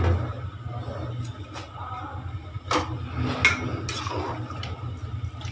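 Wet soaked rice in a metal pot of watery gravy: a few sharp knocks, then a spoon stirring and sloshing the liquid near the end, over a steady low hum.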